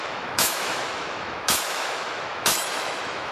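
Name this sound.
pistol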